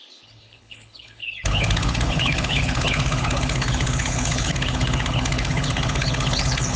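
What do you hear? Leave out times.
Birds chirping.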